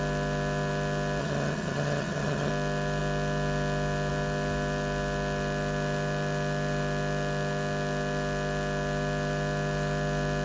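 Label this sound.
mains hum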